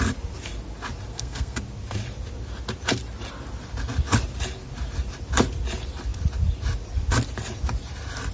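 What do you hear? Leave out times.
Ganzo 7453 folding knife scraping a piece of wood to raise shavings for fire-lighting.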